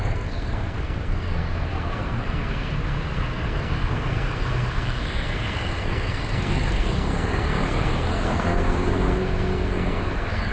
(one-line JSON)
{"title": "Minsheng W. Rd.Zhongshan Dist. - Walking along the MRT route", "date": "2014-01-20 16:50:00", "description": "Walking along the MRT route, Walking in the streets, Traffic Sound, Motorcycle sound, Binaural recordings, Zoom H4n+ Soundman OKM II", "latitude": "25.06", "longitude": "121.52", "timezone": "Asia/Taipei"}